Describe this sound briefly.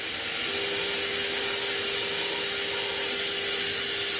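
Mazak Integrex i-100ST multitasking machine milling a spiral bevel gear with a 2.5 mm end mill in simultaneous 5-axis. A steady spindle whine runs over a constant hiss. The whine drops out briefly a few times, and the hiss steps louder and softer as the cut goes on.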